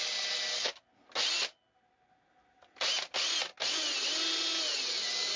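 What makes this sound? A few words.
drill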